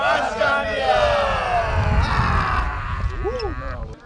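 A group of young men shouting together in one long cheer, starting all at once and sliding down in pitch over about three seconds, with a single short shout near the end.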